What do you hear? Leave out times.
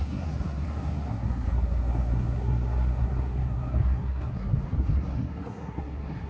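A car driving past on the street.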